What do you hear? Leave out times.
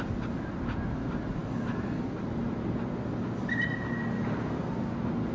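Steam locomotive moving slowly, with a steady hiss of escaping steam and a rumble.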